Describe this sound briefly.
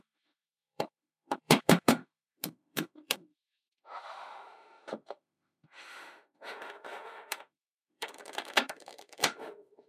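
Small magnetic balls clicking and snapping together as they are handled, in irregular clusters of sharp clicks with short stretches of rattling as strands of balls shift and roll on the table, and brief pauses between.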